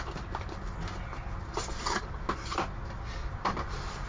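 Hands handling and opening a cardboard box: cardboard rubbing and sliding, with several sharp taps and clicks. The loudest tap comes nearly three seconds in.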